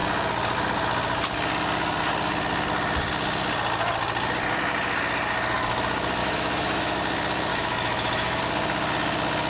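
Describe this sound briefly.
Kubota L285 compact tractor's diesel engine running steadily while the tractor is driven.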